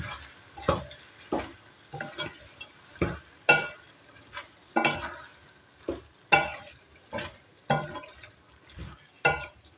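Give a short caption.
A wooden spatula stirring minced meat, diced potatoes and peas in a metal pan.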